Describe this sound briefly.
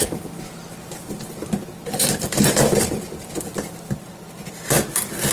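Cardboard shipping box being opened by hand.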